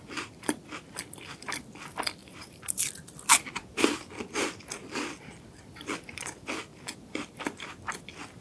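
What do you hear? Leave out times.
Close-miked crunching of crisp Loacker cream-filled wafers.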